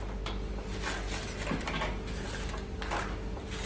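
Crisp fried crostoli pastries being picked up and turned over by hand on a metal baking tray: light, scattered rustles and clicks.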